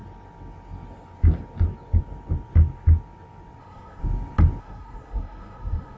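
A run of short, dull thumps, about six in quick succession, then one sharper knock about four and a half seconds in and a few faint ones after, over a faint steady hum.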